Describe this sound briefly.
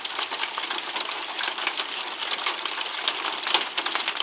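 Steady rain falling, heard as an even hiss full of many close, fine ticks of individual drops striking surfaces.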